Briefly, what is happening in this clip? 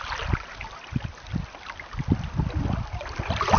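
Small waves lapping and splashing at the water's edge, recorded close to the surface.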